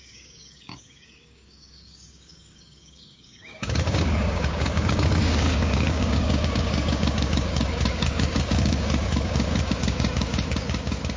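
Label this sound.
diesel engine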